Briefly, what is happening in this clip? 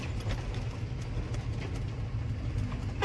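Truck engine running steadily under way, heard from inside the cab.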